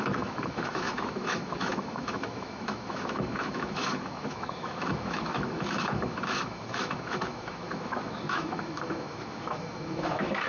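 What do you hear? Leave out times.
Socket ratchet clicking in quick runs as it backs off the 15 mm nuts holding the master cylinder to the brake booster.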